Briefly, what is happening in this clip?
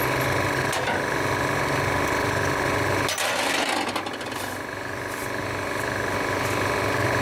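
A motor or engine running steadily.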